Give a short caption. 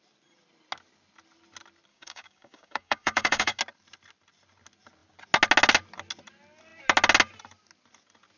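Bursts of quick, light hammer taps, metal striking metal, seating hex nuts into the recesses of plywood star knobs: about ten short runs of rapid taps.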